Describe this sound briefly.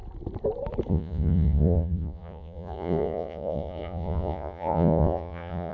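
Muffled underwater sound through an action camera's waterproof housing: deep rumbling water noise and gurgling bubbles that surge irregularly, with scattered clicks and knocks as the swimmers move nearby.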